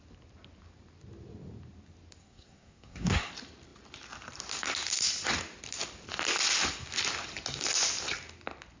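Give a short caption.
Hands kneading and stretching thick fluffy slime mixed with glitter: sticky crackling and popping in three loud spells.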